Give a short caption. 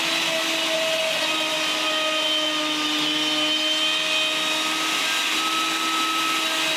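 Countertop blender motor running steadily while blending fruit with liquid nitrogen poured in.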